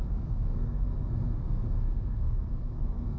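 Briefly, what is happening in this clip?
A car being driven, a steady low rumble of engine and road noise.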